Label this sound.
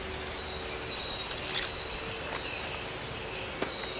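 fish splash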